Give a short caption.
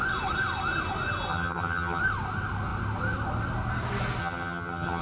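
Emergency vehicle sirens.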